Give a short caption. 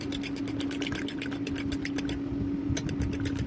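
Eggs being beaten by hand in a ceramic bowl.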